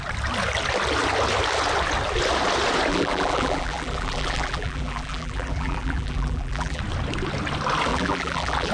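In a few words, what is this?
sea waves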